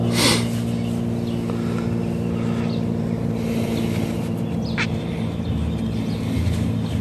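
A steady low hum runs throughout, with a brief papery rustle about half a second in as a paper shop towel is handled against the brake caliper.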